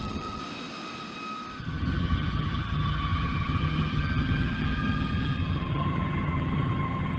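B-52 bomber's jet engines running on the runway: a steady high whine, with some tones slowly gliding, over a rushing rumble. The sound shifts abruptly about one and a half seconds in and again about five and a half seconds in, after which the low rumble is heavier.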